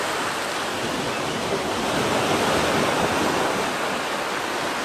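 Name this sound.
ocean waves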